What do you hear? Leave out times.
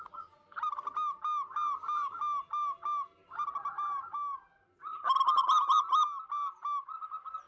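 Zebra doves (perkutut) cooing.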